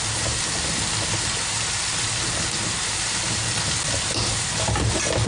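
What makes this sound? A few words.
frying food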